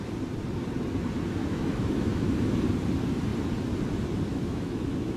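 Calm sea waves washing onto a beach as a steady low wash, swelling slightly about halfway through.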